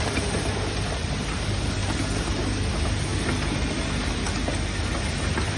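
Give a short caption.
Automatic hinge assembly machine running: a steady, dense rattle of small metal parts and mechanisms, with light clicks through it over a low hum.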